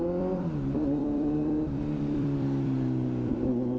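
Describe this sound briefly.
Kawasaki Z900's inline-four engine under way, its note rising as the bike accelerates.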